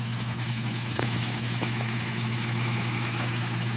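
Crickets chirping in a continuous high trill, over a low steady hum, with a couple of faint clicks about a second in.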